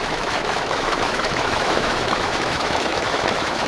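Steady stream of water pouring from a stocking truck's PVC discharge pipe and splashing onto the pond surface.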